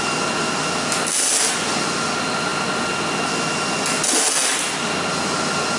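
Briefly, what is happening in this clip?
MIG welder arc on steel frame rail.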